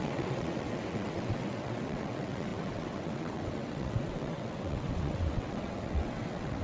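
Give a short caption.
Steady rushing of flowing river water.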